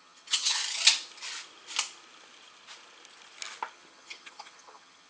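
Handling noise: a sharp click about half a second in, then about half a second of scraping and a few lighter clicks and knocks.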